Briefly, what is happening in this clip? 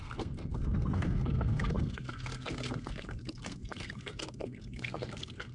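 Water splashing and trickling around a redfish held by hand at the surface and worked back and forth to revive it after unhooking, over a low steady hum.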